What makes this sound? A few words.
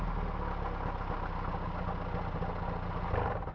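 car exhaust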